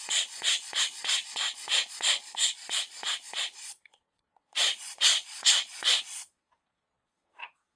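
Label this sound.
air blower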